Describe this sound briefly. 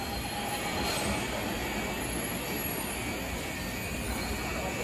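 A Busan–Gimhae Light Rail train running through the station: a steady rumble with a faint high wheel squeal.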